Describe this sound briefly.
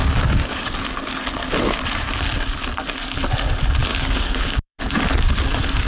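Mountain bike tyres crunching over a loose gravel track, a steady crackle of small stones.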